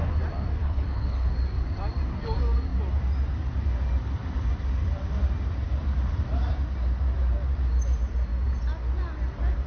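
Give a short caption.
Busy street ambience.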